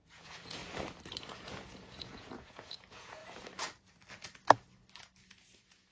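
Books and a pencil case being packed into a fabric backpack: rustling of cloth and paper, then one sharp knock about four and a half seconds in, followed by a few light clicks.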